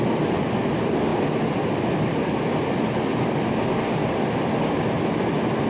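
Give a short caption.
Steady noise of heavy steel-mill machinery running, with a faint high whine that comes and goes a few times.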